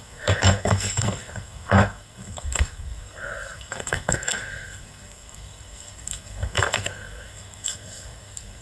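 Hard plastic Lego minifigure parts clicking and tapping as they are handled and pressed together: scattered sharp clicks in small clusters, the loudest about two seconds in.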